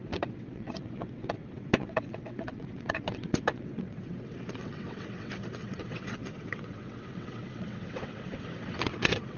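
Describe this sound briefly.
Aluminium pots, lids and a utensil clinking and clicking on a gas stove over a low steady hum.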